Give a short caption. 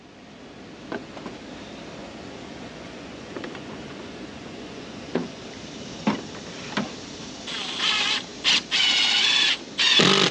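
Cordless drill-driver run in about six short bursts, its motor whining up and down as it drives screws into a mounting board on the siding.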